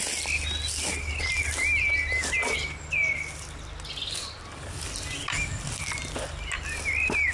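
Small birds chirping in the woods, with footsteps and rustling on dry leaf litter and a few sharp knocks and clicks as someone walks up and sits down on a plastic chair.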